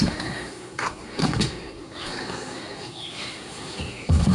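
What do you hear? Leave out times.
A few light clicks and knocks of kitchen handling: a plastic bottle being picked up and handled over a plastic food container.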